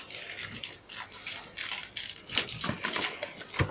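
Crinkling and rustling of a plastic candy wrapper as a Jolly Rancher hard candy is unwrapped, in an irregular run of faint crackles.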